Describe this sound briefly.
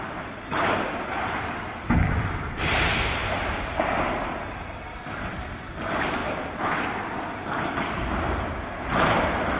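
Padel rally.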